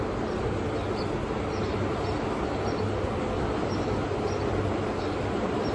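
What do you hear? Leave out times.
Steady room ambience: a low hum and background noise with faint, short high chirps scattered through.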